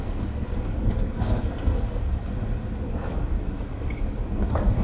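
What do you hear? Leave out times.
Van driving slowly over a rutted dirt road, heard from inside the cab: a steady low engine and road drone with scattered clicks and knocks from the bumps.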